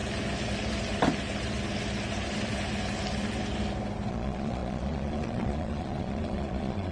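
Hot water poured into a hot pan of chicken masala, hissing for a few seconds and then stopping, with a single knock about a second in. A steady low hum runs underneath.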